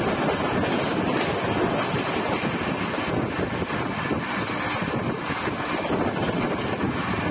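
Two passenger trains crossing at speed on adjacent tracks, heard from aboard one of them. The passing coaches rush by close alongside in a loud, steady wash of wheel, rail and air noise, with wind buffeting the microphone.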